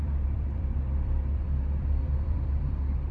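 Motorhome engine idling, heard inside the cab as a steady low hum.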